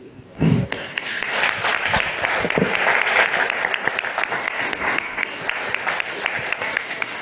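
Audience applauding, with one pair of hands clapping close to the microphone in a steady beat of about four claps a second above the rest. The applause starts about half a second in, just after a brief low thump.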